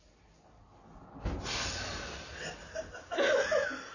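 A person's held-in laughter: a long breathy hiss of air, then a short voiced burst of laughter about three and a half seconds in.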